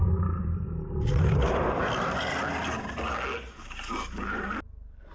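Lions fighting: a deep low growl, then loud rough snarling and roaring from about a second in. It breaks off suddenly about four and a half seconds in, into quieter growling.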